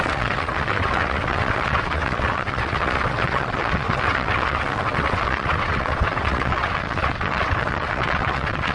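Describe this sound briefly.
Passenger speedboat under way: a steady rush of engine, water and wind noise on the microphone.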